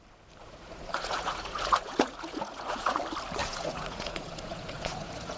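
A hooked pike thrashing at the surface close to the bank: irregular splashing and slapping of water that starts about a second in and keeps on in quick, uneven bursts.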